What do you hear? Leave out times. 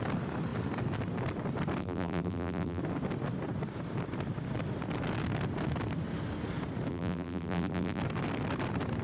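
Road noise of a coach and motorcycles passing.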